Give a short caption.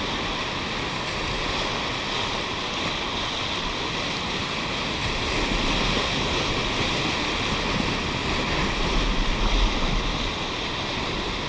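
Whitewater river rapids rushing steadily.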